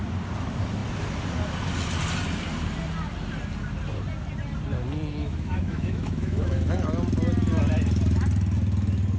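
A motor vehicle engine running close by, a steady low hum that grows louder about two-thirds of the way through.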